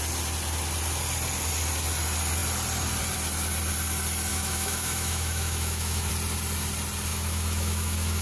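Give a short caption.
Datsun A12 1.2-litre four-cylinder engine idling steadily on a freshly installed Holley/Weber 5200 two-barrel carburettor, at about 1200 rpm, its idle rising a little to near 1300 rpm and settling back.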